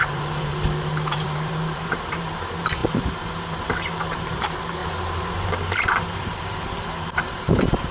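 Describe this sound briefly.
Compact discs and rubber spacers being handled and slid onto a steel axle rod.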